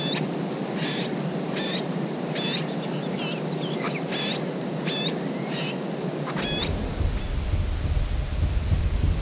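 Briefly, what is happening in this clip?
Garden warblers at a nest with nestlings.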